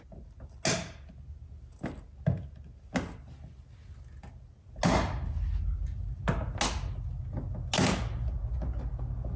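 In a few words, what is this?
side scoop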